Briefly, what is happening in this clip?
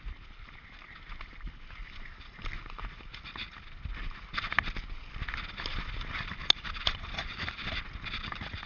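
Mountain bike riding fast down a dirt forest trail covered in dry leaves: tyres rolling over dirt and leaves, with frequent clicks and knocks from the bike over bumps.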